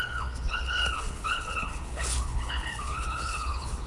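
Three-month-old puppy whining in about five short, high-pitched whimpers that rise and fall, the last one longer, while holding a retrieved quail in its mouth. A single sharp click about two seconds in.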